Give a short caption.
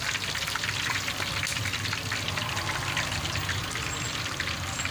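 Hot oil in a karahi sizzling and crackling from deep-frying battered fish.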